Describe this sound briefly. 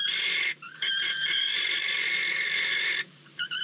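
Barn owls in the nestbox giving long rasping hiss calls.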